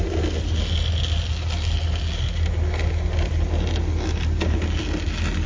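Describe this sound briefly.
N scale Bachmann 0-6-0 steam locomotive chassis running along the track under power, its small motor and gear train giving a steady low hum with a few light clicks from the wheels on the rails. It is running smoothly, its driving wheels freshly re-quartered.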